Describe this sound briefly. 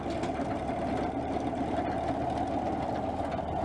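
Small tractor engine running with a Bush Hog 105 rotary cutter driven off its 540 PTO: a steady engine and cutter hum, running smoothly, with a few brief ticks.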